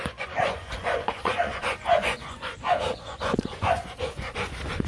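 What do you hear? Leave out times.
Young Rottweiler panting in a steady rhythm close to the microphone.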